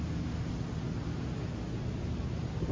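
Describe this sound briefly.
Motor cruiser's engines running steadily at cruising speed, a low drone mixed with the rush of water along the hull.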